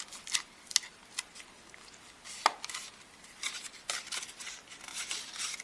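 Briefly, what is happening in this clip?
Stiff cardstock rustling and crackling as hands fold, press and fit pieces together.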